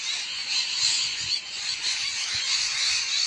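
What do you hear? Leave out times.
A chorus of many birds chirping and chattering at once, a dense, unbroken twittering.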